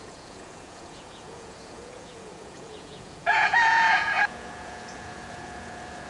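A single loud pitched animal call about three seconds in, lasting about a second and cut off abruptly. Before it there is only a faint outdoor background; after it, faint steady tones.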